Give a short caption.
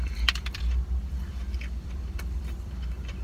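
A person biting into and chewing a fried chicken sandwich with romaine lettuce: a few short, soft crunches.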